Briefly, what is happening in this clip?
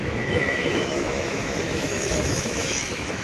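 Outdoor road traffic noise, a steady rumble of passing vehicles that swells and falls, with a few brief higher tones like distant horns.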